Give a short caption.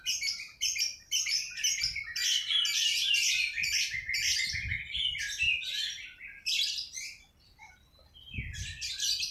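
Small birds chirping and twittering.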